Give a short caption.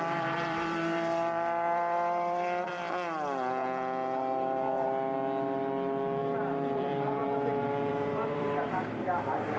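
Race car engine at full throttle on track, its pitch climbing steadily through each gear.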